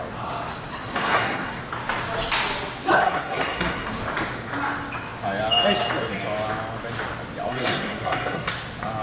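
Table tennis ball clicking off paddles and the table in short rallies, with high pitched pings, while people talk in the hall.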